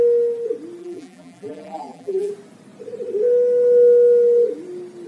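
Puter pelung, a long-voiced Barbary dove, cooing: two long coos, each a steady held note lasting over a second that drops to a short lower note at its end, with a few shorter coo notes in between.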